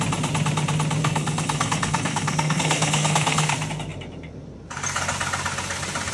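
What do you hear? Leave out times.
Tractor running a Kadıoğlu Vibrope rope-type tree shaker: a fast, steady mechanical knocking over the engine hum as the strap shakes a walnut tree to drop its nuts.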